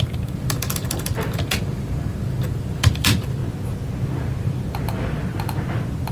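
Typing on a computer keyboard: scattered, faint key clicks, with one louder click about three seconds in.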